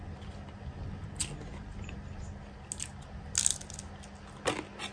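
A person biting and chewing crisp fried food: a few short crunches, the loudest about three and a half seconds in, over a faint low steady hum.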